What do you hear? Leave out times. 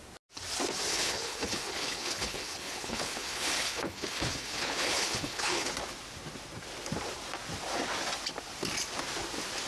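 Clothing rustling and scraping with scattered clicks and knocks as a person shifts about close to the microphone.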